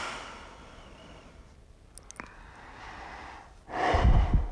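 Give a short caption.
A woman breathing heavily close to the microphone.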